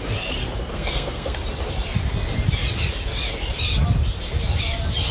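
Caged songbirds chirping and calling in quick, repeated high-pitched bursts, over a steady low background rumble.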